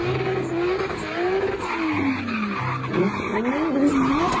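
A drift car sliding sideways with its tyres skidding and squealing, while its engine revs up and down repeatedly.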